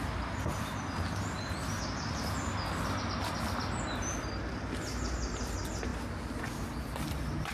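Outdoor town ambience: a steady hum of distant traffic, with a small songbird singing two short phrases of rapid high repeated notes in the middle. A sharp tap sounds about half a second in and a louder one near the end.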